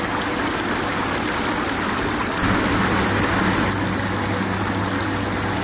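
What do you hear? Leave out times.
Water in a Bestway Lay-Z-Spa Palm Springs inflatable hot tub bubbling and churning steadily under its air-only bubble massage, with a steady low hum beneath.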